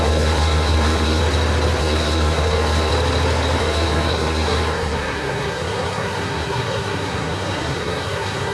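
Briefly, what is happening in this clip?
International 956 XL tractor's six-cylinder diesel engine running.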